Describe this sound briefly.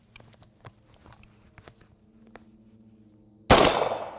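Suppressed Genesis Arms Gen12 semi-automatic 12-gauge short-barrel shotgun firing 00 buckshot.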